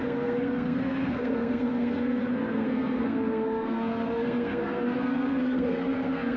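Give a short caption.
IndyCar twin-turbo V6 engine running hard on the circuit, heard from the hillside as a steady engine note whose pitch steps up and down a few times.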